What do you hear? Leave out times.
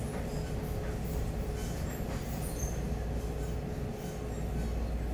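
Taiwan Railways EMU500 electric commuter train running along the line.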